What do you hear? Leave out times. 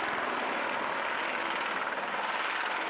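Apache attack helicopter manoeuvring overhead: a loud, steady rush of rotor and engine noise.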